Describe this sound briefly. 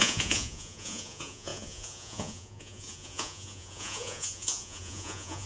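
A knife blade slitting through the packing tape and plastic wrapping of a parcel, with crinkling of the plastic and scattered short scrapes and clicks as the wrapping is cut and pulled open.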